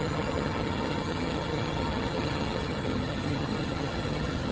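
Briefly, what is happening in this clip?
Terex T560 truck crane running hard with a steady whine as its boom and hook are worked.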